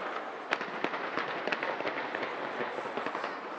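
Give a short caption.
Fireworks display going off in a dense, unbroken barrage of crackling and sharp pops.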